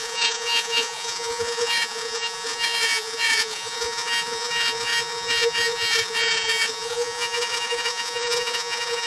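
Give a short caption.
Hand-held electric stone-engraving tool cutting lines into polished black granite: a steady motor whine, broken by runs of rapid, rhythmic rattling pulses as the bit bites into the stone.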